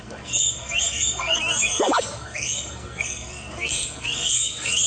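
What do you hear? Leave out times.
A group of guinea pigs wheeking.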